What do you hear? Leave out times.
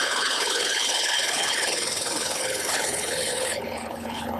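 Scroll saw running, its fine reciprocating blade rasping through a thin etched metal plate over a steady motor hum.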